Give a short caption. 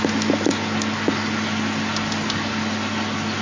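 Scattered, irregular clicks and knocks of handling and movement over a steady low hum.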